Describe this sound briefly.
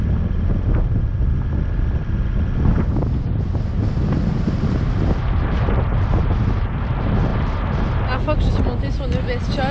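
Diesel Toyota Land Cruiser HDJ100 engine droning steadily as the 4x4 drives along a rough dirt track. Wind buffets the outside microphone, and faint knocks come from the uneven ground.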